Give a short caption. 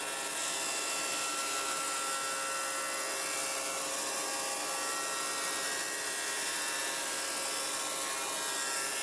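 Combination planer-thicknesser running as a rough-sawn tulipwood board feeds through the thicknesser and is planed to thickness.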